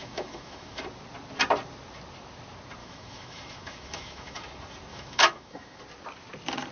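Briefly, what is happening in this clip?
Screwdriver turning screws in a metal amplifier case: scattered sharp clicks and metallic taps as the tip seats in the screw heads and the screws turn.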